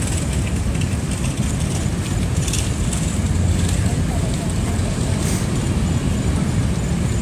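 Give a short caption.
Ocean surf breaking and washing on the shore, with wind rumbling on the microphone.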